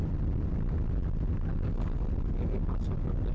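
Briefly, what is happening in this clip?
Steady, loud, deep rumble of jet engines and airflow heard inside the cabin of an Airbus A380 airliner.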